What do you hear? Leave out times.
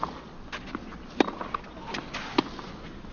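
Tennis ball struck back and forth with racquets in a baseline rally on a clay court.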